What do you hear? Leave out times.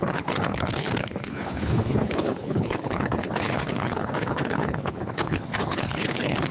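Wind rushing over the microphone of a moving motorcycle, mixed with its engine and tyre noise at cruising speed.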